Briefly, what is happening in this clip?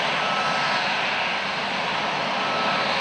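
Boeing 737 MAX 8-200's CFM LEAP-1B turbofan engines running at taxi power as the jet rolls in close. A steady jet rush carries a constant high whine.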